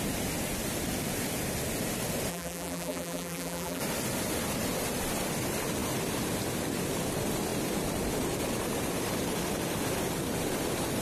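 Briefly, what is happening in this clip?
Fast mountain river rushing over rocks in rapids: a steady, unbroken roar of white water.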